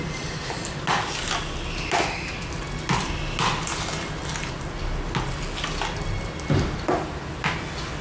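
Fork stirring a thick avocado and cream mixture in a ceramic bowl, clinking sharply against the bowl about eight times at irregular intervals.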